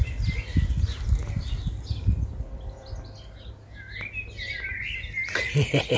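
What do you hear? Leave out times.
Small birds chirping and singing.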